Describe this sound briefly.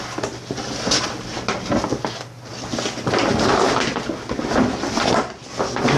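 Stiff, waterproof-coated nylon of a large roll-top bag rustling and crackling as it is handled, with scattered clicks and knocks.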